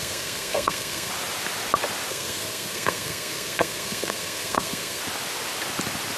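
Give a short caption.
Underwater sound: a faint steady hiss broken by about fifteen irregular sharp clicks.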